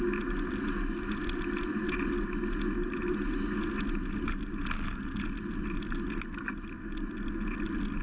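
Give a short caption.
Steady wind buffeting and road rumble on a handlebar-mounted camera on a moving bicycle, with light clicks and rattles from the mount over bumps in the road.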